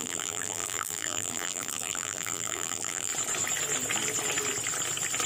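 Thin, watery fish curry (macher jhol) boiling in a pan, a steady bubbling with many small irregular pops.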